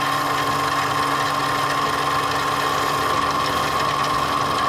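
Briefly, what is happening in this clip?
Harbor Freight 7x12 mini metal lathe running with a steady whine and hum. Its tool is taking a light finishing cut along the shoulder of an aluminum bushing.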